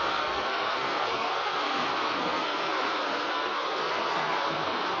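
Steady rushing of water in a flood, heavy rain falling with muddy floodwater running across the ground, an even, unbroken hiss.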